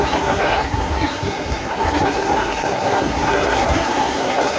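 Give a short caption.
Water of an overflowing dam rushing over the weir and its spillway steps.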